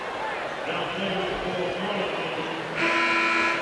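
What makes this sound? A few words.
horn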